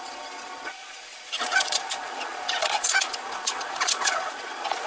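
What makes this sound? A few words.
metal fittings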